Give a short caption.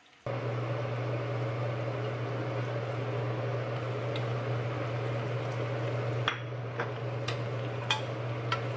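Cooking in a frying pan of chili-sauce tofu: a spoon and spatula click and tap against the pan as the tofu is seasoned.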